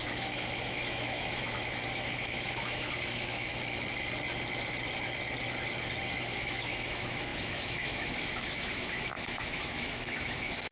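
Aquarium air bubbles and filter running steadily, a constant bubbling wash over a steady low hum. A few short clicks come about nine seconds in.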